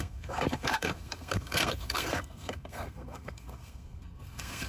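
Hand rummaging under a car seat: a quick run of clicks, knocks and scrapes of plastic seat trim and wiring connectors, busiest in the first two and a half seconds, then quieter.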